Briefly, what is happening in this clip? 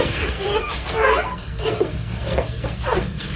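Newborn XL American Bully puppies squeaking and mewing in short, repeated high cries, opening with a sharp rising squeal.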